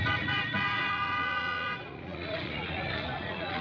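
Car horn: a couple of short toots, then one long steady blast that cuts off about halfway through, with men's voices around it.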